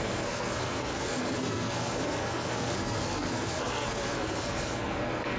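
Board duster rubbed back and forth across a chalkboard, erasing chalk writing in repeated scrubbing strokes that stop about four and a half seconds in.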